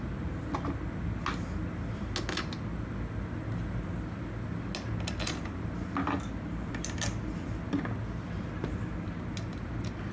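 Metal bolts clicking and ticking against the crankcase as they are set in their holes and turned finger-tight by hand: a dozen or so light, irregular clicks over a low steady hum.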